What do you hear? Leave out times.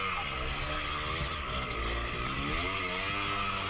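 Two-stroke dirt bike engine revving, its pitch rising and falling in repeated waves.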